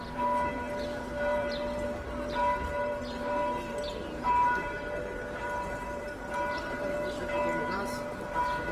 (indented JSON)
{
  "title": "noon bells in town hall square, Torun Poland",
  "date": "2011-04-07 12:00:00",
  "description": "numerous church bells in the Torun town hall square",
  "latitude": "53.01",
  "longitude": "18.60",
  "altitude": "56",
  "timezone": "Europe/Warsaw"
}